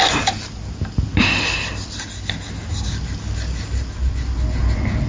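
Felt-tip marker scratching faintly on a card ornament as its edge is coloured in.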